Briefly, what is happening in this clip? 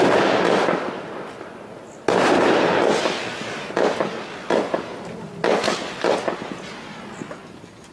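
A 350-gram consumer fireworks cake firing shot after shot: some two dozen sharp bangs at uneven intervals, each trailing off into a fading rush of noise.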